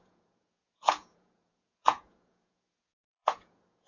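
Kitchen knife cutting through a shallot and knocking on a wooden cutting board: five separate sharp knocks, about one a second.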